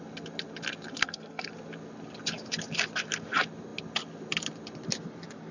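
Trading card being handled close to the microphone: a run of light clicks, crinkles and scrapes, bunched about half a second in and again from about two and a half to five seconds in.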